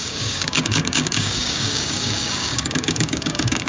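Small plastic clockwork wind-up toy running: its spring-driven gears click in quick clusters, with soft tapping as it moves on the board.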